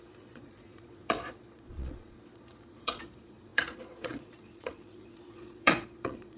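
Metal kitchen tongs clicking and tapping against the food and the nonstick air fryer basket and crisper plate while cheese sticks are checked and turned: about ten separate light clicks, with one soft low thump about one and a half seconds in. A faint steady hum runs underneath.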